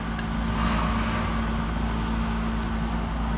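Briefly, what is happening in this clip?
A few light metallic clicks of hand tools working at an engine's rocker arms during a valve clearance adjustment, over a steady low machine hum.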